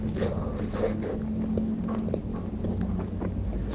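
Close-up eating sounds of a bite taken from a toasted chicken lavash wrap and chewed: small irregular mouth clicks and smacks over a steady low hum.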